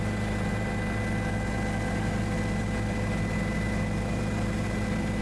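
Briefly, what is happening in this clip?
Helicopter in steady flight, heard from inside the cabin: an even drone of rotor and engine with a few constant high tones over it.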